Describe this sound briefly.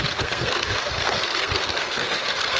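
A small 16mm-scale garden railway locomotive and its train of wagons running along the track, a steady light mechanical rattle.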